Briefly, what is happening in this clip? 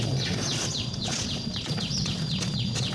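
Insects chirping in a rapid, even pulse over a steady high drone, with birds calling now and then. A fainter low tone wavers up and down underneath.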